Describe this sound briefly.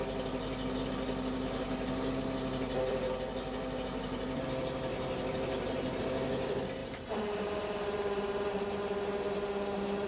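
Truck-mounted boom's engine and hydraulics running steadily while it hoists a wooden beam.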